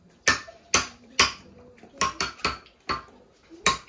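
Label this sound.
xylophone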